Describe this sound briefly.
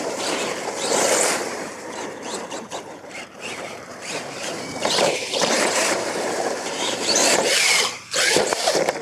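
Radio-controlled monster truck running on a dirt course.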